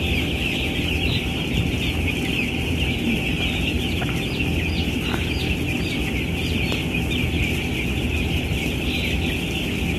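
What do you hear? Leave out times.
A large flock of broiler chicks cheeping all at once, a dense, steady, high-pitched chorus of overlapping peeps, over a low steady hum.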